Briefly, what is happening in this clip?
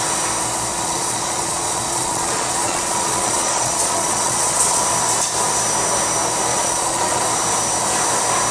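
Barrel-type canister vacuum cleaner running continuously. Its motor gives a steady hum and whine over the rush of air being sucked through the hose.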